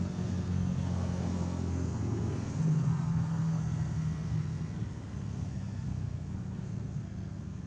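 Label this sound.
traffic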